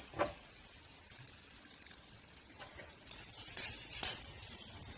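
A fidget spinner spinning on its bearing, a steady high whir, with several sharp clicks in the second half as fingers flick and catch it.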